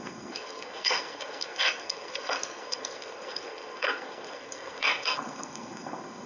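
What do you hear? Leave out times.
Spoon tapping and scraping on a ceramic plate during a meal, with chewing in between.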